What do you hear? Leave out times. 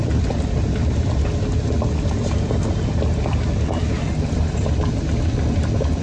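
Chicken broth boiling hard in a large enamel stockpot, bubbling and popping steadily.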